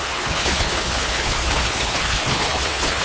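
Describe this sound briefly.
A steady, even hiss with a low rumble underneath; no separate eating sounds stand out from it.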